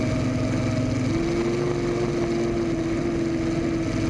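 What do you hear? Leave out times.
Rolls-Royce Griffon V12 aircraft engine of the 1980 Miss Budweiser unlimited hydroplane running at speed, heard close from on board. Its note is steady.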